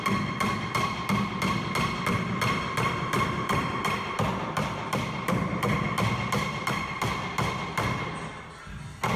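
Hammer blows driving a narrow tongue-and-groove pine beadboard ceiling strip sideways into a tight spot, struck rapidly and evenly at about three blows a second with a metallic ring. The blows stop briefly near the end, then start again.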